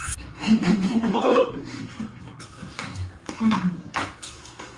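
Laughter cuts off at the very start. Then there are a few faint low murmurs and several sharp clicks as people eat noodles from metal plates.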